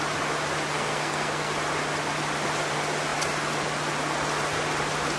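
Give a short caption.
Steady rushing of a creek.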